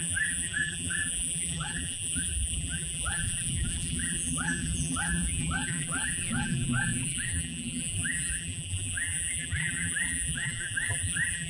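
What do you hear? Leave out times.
Dusk chorus of calling animals by a stream.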